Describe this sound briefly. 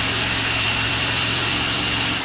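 Electric drill running with a bit scouring the rust inside a motorcycle fuel tank.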